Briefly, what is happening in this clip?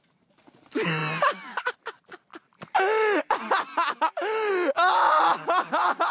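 A bicycle and rider going down into leaf litter and undergrowth, a short rustling crash.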